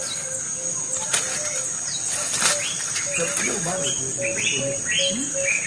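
Yard ambience: a steady high insect drone and birds chirping, busier in the second half, with sharp crackles of dry leaves and twigs as a puppy tugs and chews a stick.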